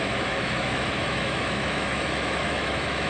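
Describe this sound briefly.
Boeing 747 jet engines running on the ground during engine start-up.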